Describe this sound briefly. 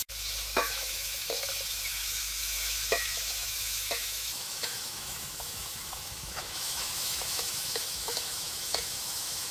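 Mushrooms and chillies sizzling in a steel wok, with a steady frying hiss. A wooden spatula stirring and scraping through them gives occasional sharp clicks against the wok.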